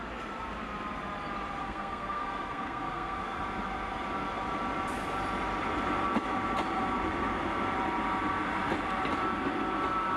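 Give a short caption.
A GWR Class 158 diesel multiple unit running in along the platform over curved track.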